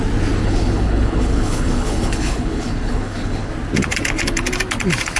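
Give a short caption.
Outdoor street ambience picked up by a handheld camera while walking.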